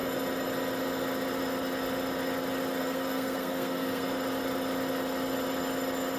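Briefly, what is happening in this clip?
Electric vacuum pump running with a steady, even hum as it pumps the air out of a glass bell jar.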